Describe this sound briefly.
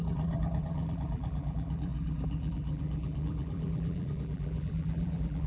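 1973 Buick Century's 350 V8 running at a steady idle, heard from outside the car.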